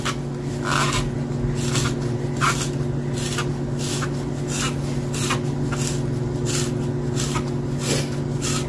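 Zucchini being cut into spirals with a handheld Tupperware spiralizer. Each twist of the blade gives a short scraping rasp, about two a second, over a steady low hum.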